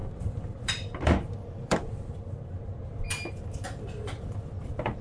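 Sharp knocks of kitchen work, about five in all and irregularly spaced, the loudest a little over a second in, with a short metallic clink near the middle, over a faint steady hum.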